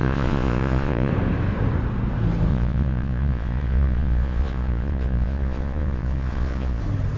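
Outdoor street ambience: a steady low rumble of wind buffeting the microphone, mixed with the hum of road traffic.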